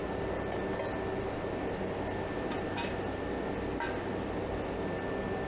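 A few light metallic clinks of tools on the log splitter's steel cylinder mount and frame as the hydraulic cylinder is being unbolted, over a steady low hum.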